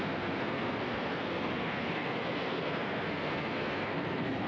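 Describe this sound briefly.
Ocean surf breaking against a rocky sea-cliff coastline: a steady, dense rushing noise.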